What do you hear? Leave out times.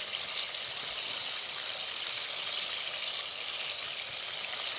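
Flour-and-cornflour-coated chicken pieces deep-frying in hot oil in a steel pot.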